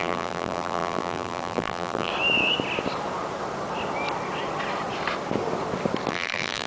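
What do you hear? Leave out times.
Outdoor ambience with a steady background hiss and birds chirping now and then. A few sharp clicks or knocks stand out.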